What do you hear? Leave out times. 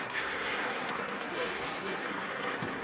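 Steady, even wash of water around a small boat at sea.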